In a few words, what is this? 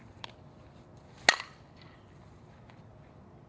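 softball bat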